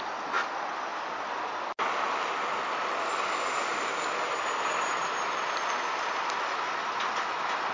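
Articulated lorries turning slowly through a junction, close by: a steady rumble of tyre and engine noise as a tri-axle curtain-sider trailer sweeps past. The audio cuts out for an instant about two seconds in.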